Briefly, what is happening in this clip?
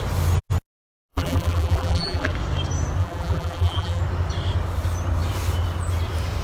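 Scattered bird chirps over a steady low rumble.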